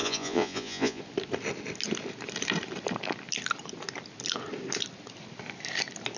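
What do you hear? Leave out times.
Close-miked chewing of a mouthful of crunchy food.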